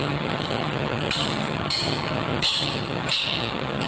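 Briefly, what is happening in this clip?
Chisel work on a broken threaded stub stuck inside a wall water-supply pipe outlet: irregular sharp metallic knocks and clinks, a few harder than the rest, over a steady rushing background noise.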